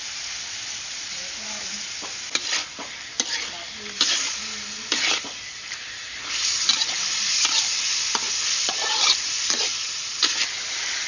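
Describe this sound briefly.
Chicken gizzards sizzling in a wok while a metal spatula scrapes and clatters against the pan, tossing them with freshly added sauce and seasoning.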